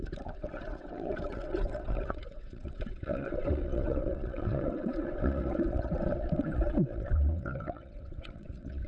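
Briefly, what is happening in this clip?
Muffled water sloshing and gurgling around a camera held underwater, a steady rushing with scattered small clicks and knocks and a few brief lulls.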